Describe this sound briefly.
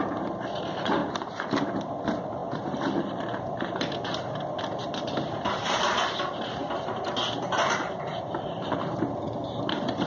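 Paper rustling as the pages of an oven's instruction booklet are handled and turned, in irregular bursts of crackle and rustle.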